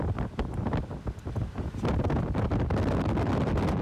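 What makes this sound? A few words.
wind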